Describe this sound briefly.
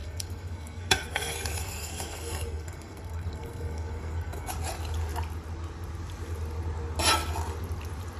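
A metal spoon stirring cooked okra stew in a speckled granite-coated pan: soft wet stirring with irregular scrapes and clinks of the spoon against the pan, over a steady low hum.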